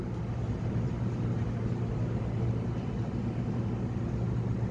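Inside a Korail 341000-series subway car running along a station platform: a steady low hum over the rumble of the moving train.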